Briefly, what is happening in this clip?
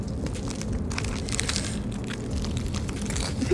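Biting and chewing of crispy fried chicken.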